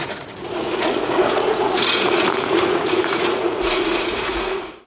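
A steady mechanical rattle and hum that fades out abruptly near the end.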